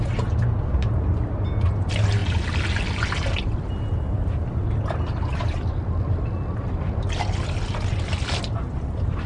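Water poured from a small cup into a wooden bowl of tomatoes, garlic and ginger, splashing in two pours of about a second each, the first around two seconds in and the second near the end.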